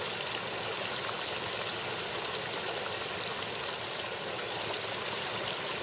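Small ice-bound brook babbling steadily over rocks between shelves of ice and snow. The sound cuts off abruptly just before the end.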